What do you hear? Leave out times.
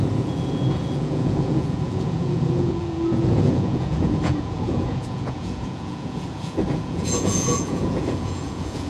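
Inside a JR Nara Line electric train running along the track: steady rumble of wheels on rail.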